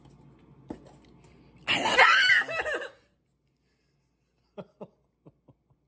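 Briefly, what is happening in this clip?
A few light knocks.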